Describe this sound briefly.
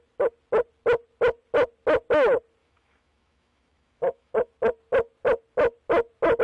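Male barred owl hooting close to the microphone.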